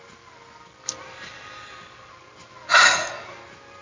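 A woman's single breathy sigh about three seconds in, short and fading away, against faint room tone.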